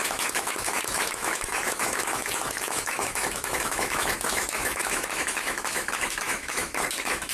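Audience applauding steadily, many hands clapping at once to welcome the next speaker to the stage.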